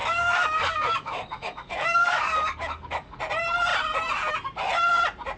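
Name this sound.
chicken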